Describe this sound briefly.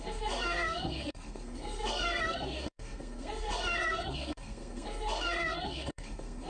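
A toddler saying a cat-like "meow", the same short clip looped over and over.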